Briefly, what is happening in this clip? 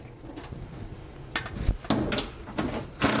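Metallic clinks, knocks and rattles of hand tools on fasteners and metal parts while the under-car heat shield is being unbolted.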